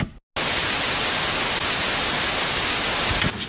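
Steady static hiss lasting about three seconds, set off by a short click just after the start and ending with another click about three and a half seconds in.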